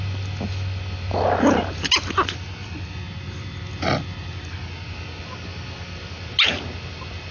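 Tiny chihuahua puppy guarding a toy: a short growl about one and a half seconds in, then sharp yaps, a quick cluster just after, another a couple of seconds later and a last loud one near the end.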